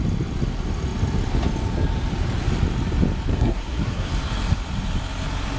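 Isuzu Elf light dump truck's diesel engine running as the truck drives slowly past at close range, a steady low rumble.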